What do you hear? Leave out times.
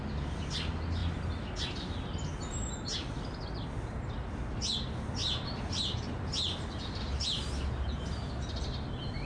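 Small birds chirping over and over.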